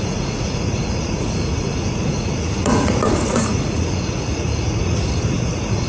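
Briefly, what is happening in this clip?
Metal ladle clinking and knocking against a stainless steel pot and a plate while thick porridge is scooped and served, in four short clusters of clicks.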